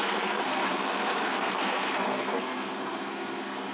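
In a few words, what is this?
machine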